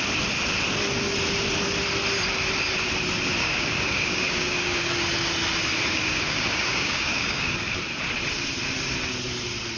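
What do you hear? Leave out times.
Suzuki Katana motorcycle engine through a Super Combat aftermarket exhaust.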